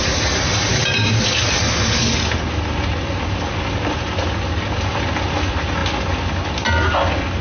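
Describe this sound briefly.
Rice vermicelli frying in a wok with a soft, steady sizzle.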